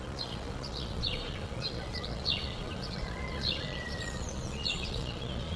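Small birds chirping in short repeated calls, about one a second, over a steady low outdoor background rumble.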